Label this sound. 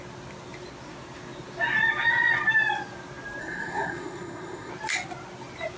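rooster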